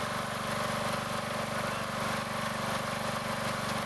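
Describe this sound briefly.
Briggs & Stratton 15.5-hp engine of an MTD Bolens riding lawn mower running steadily as the mower is driven.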